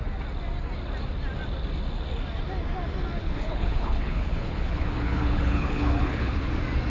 中正區黎明里, Taipei City - soundwalk
Pedestrian, Various shops voices, Walking through the underground mall, Walking through the station
Please turn up the volume a little
Binaural recordings, Sony PCM D100 + Soundman OKM II